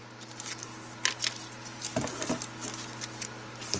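Flat lithium-ion pouch battery packs clicking and clattering as they are picked out of a cardboard box of foam packing peanuts and stacked in the hand, with scattered sharp clicks and rustling.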